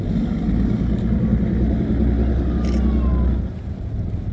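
A motor engine running steadily with a low rumble, dropping away sharply about three and a half seconds in.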